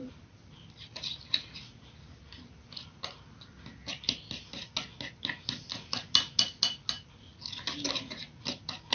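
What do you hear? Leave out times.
Metal fork clinking and scraping against a glass bowl while stirring thick chocolate cake batter.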